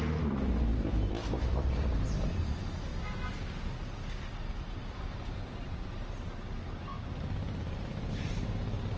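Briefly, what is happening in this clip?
Street traffic on a wet road: cars and motorcycles running past.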